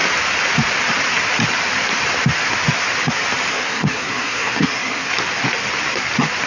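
Irregular dull thuds, roughly one or two a second, of digging into packed soil by hand with a small tool while enlarging a hole, over a steady rushing hiss.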